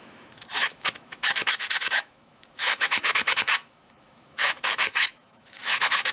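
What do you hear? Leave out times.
Small metal nail file rasping along the cut edges of slots in chipboard, in short irregular strokes, cleaning off loose dusty fibres.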